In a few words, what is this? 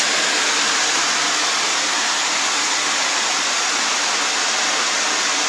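fan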